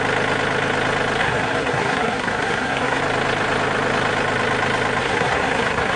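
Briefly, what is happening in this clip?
Yanmar CT226 crawler tractor's diesel engine idling steadily.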